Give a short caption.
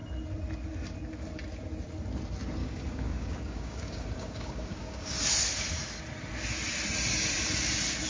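1889 Baldwin 2 ft gauge steam locomotive venting steam.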